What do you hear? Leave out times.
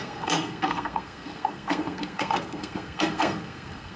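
Steel parts clanking and clinking as a hydraulic thumb's mounting bracket and pins are handled and fitted to a mini excavator's stick: irregular metal knocks.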